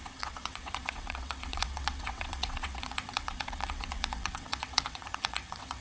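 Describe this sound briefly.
Fast typing on a split mechanical keyboard.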